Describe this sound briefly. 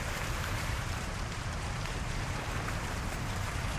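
Steady running water from a rock waterfall feature pouring into a bathing pool, an even rushing without breaks.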